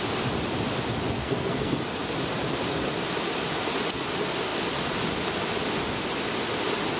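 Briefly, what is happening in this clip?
Stormwater runoff rushing and splashing down a concrete stairway and its drainage channel, a steady loud noise of fast-flowing water.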